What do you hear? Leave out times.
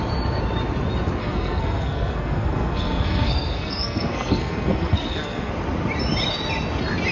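Steady low rumble of city background noise with birds chirping over it.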